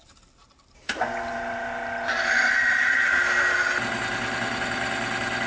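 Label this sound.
friction testing machine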